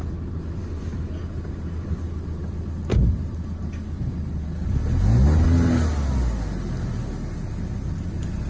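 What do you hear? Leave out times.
A sedan's engine idling while stuck in deep snow.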